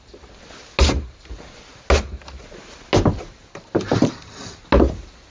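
Footsteps walking on wood: slow, even steps about one a second, each a sharp knock, with a few softer scuffing steps a little past the middle.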